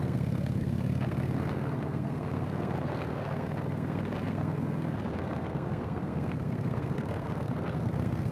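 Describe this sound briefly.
Harley-Davidson Sportster V-twin engine running steadily at cruising speed under way, heard from the bike itself.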